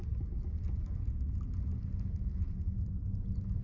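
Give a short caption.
Baitcasting reel cranking in a square-bill crankbait, faint fine ticking over a low steady rumble.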